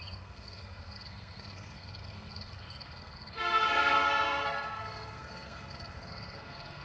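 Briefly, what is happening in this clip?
Locomotive horn on an Indiana Railroad SD9043MAC leading an approaching freight train, sounding three blasts.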